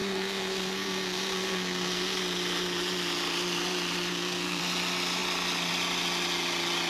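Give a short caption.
Dodge Ram's Cummins diesel held at full throttle pulling a weight-transfer sled.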